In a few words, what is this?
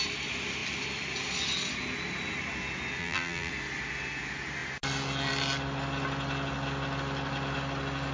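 jointer planer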